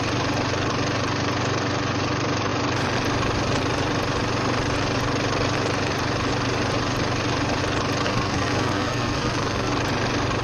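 A steady, machine-like drone with a low hum under dense noise, unchanging throughout, cutting off sharply near the end.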